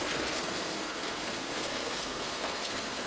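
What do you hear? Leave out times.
Steady, loud rushing noise like heavy rain, the masking sound laid over a subliminal track.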